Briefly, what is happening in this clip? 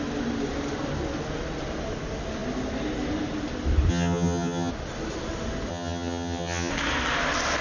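Echoing indoor swimming-pool hall.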